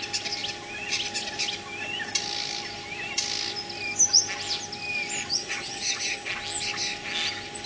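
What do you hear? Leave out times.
Common starling singing.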